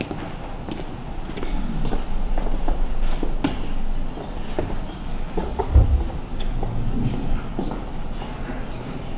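Footsteps and scattered knocks on a wooden stage floor during a scene change, with faint voices and a low rumble that comes in about a second in.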